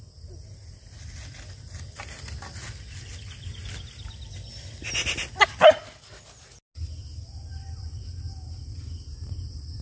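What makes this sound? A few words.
cattle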